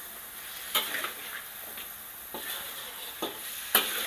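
Metal spatula stirring pork belly in a wok over a faint, steady sizzle of frying. The spatula knocks and scrapes against the pan four times, loudest near the end.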